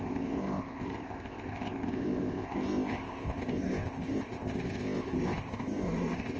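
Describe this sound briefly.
Dirt bike engine being ridden, revving up and down over and over as the throttle is opened and closed, with the widest swings in pitch in the later part.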